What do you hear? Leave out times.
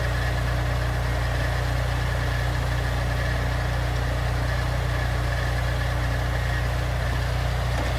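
Engine of a Turbo Sawmill M8 chainsaw mill running steadily while its long bar and chain rip along a log.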